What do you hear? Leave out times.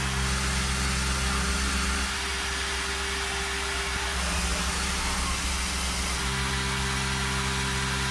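Tormach 770M+ CNC mill running a 1.5-inch face mill across the top of a metal block: a steady machine hum with a hiss of cutting.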